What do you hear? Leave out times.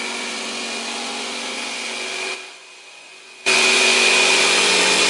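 Electric power tool running with a steady high whine while cutting wooden end caps from a maple 2x4. It runs in three stretches with brief breaks; the last stretch is louder and stops abruptly.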